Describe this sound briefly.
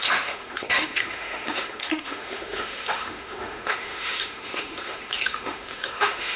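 Hand mixing rice and chicken on a plate: scattered small clicks and scrapes of fingers and food against the plate.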